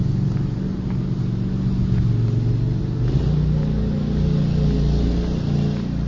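A motor engine running steadily, with a heavier low rumble from about three seconds in.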